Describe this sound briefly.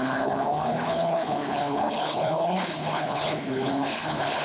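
Off-road buggy's engine revving hard under load in deep mud, its pitch rising and falling repeatedly as the driver works the throttle.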